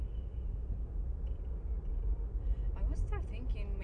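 Steady low road rumble inside a moving car's cabin. About three seconds in, a voice comes in over it.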